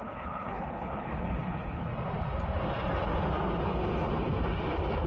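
Jet airliner landing: a steady rush of engine noise with a low rumble, growing louder about halfway through as the jet touches down and rolls along the runway.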